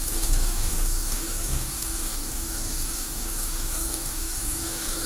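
Crêpe batter cooking in a nonstick frying pan, a faint steady sizzle, over a thin steady hum.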